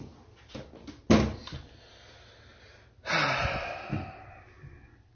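A man sighs, then a single sharp knock about a second in, followed a couple of seconds later by about a second of rough scraping noise in a small room.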